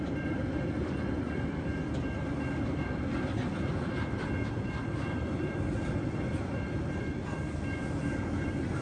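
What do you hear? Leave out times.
Empty freight wagons of a TasRail train rolling steadily past over a level crossing: a continuous rumble of wheels on rail with scattered clacks over the rail joints. A steady high warning tone from the crossing's bells sounds over it.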